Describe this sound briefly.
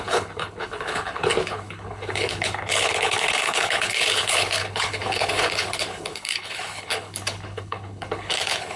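Hands handling a model train's plastic and cardboard packaging: irregular rustling, scraping and small clicks and taps, over a faint steady low hum.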